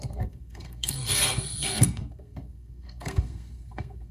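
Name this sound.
cordless driver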